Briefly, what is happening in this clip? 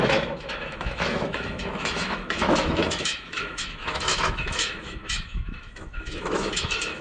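Steel load chain clanking and rattling against a shipping container as it is handled for chaining down, mixed with footsteps and knocks on a steel rolling stair.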